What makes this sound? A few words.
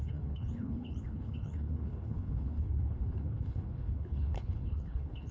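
bird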